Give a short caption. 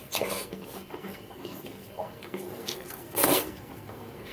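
Close-up eating sounds from hand-eating rice with dal: chewing, lip smacks, and the wet squelch of fingers mashing rice into runny dal. Scattered short wet clicks.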